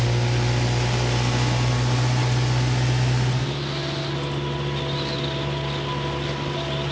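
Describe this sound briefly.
Small motorboat's engine running steadily at speed, with a low hum and the rush of water and wind.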